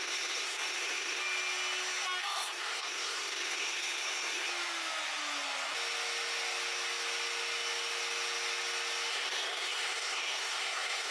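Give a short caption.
Small router table's router running at speed, its bit cutting box-joint finger slots in a wooden board pushed through a jig. A steady high whine throughout.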